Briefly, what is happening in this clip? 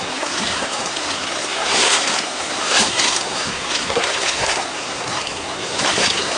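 Choppy sea water sloshing and splashing around a moving sea kayak.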